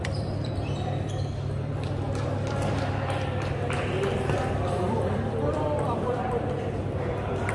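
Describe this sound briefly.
Table tennis ball clicking off bats and table during rallies, in short sharp ticks, with background voices and a steady low hum in the hall.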